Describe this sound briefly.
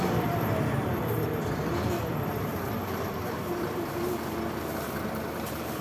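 Scania DC9 five-cylinder diesel bus engine running under way.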